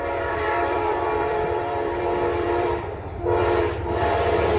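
Amtrak GE P42DC diesel locomotive approaching with its horn sounding: a long chord blast, a short break about three seconds in, then a second blast, over the low rumble of the oncoming train.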